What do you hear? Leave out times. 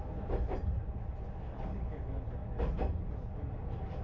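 KiHa 20 diesel railcar running along the line: a steady low rumble of engine and wheels.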